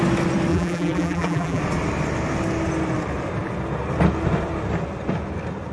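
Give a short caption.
JCB tractor's diesel engine working as it pushes snow with a front plow.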